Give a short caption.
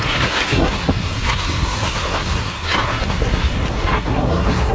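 Wind rushing over a skier's microphone during a fast downhill run, mixed with skis hissing and scraping through snow.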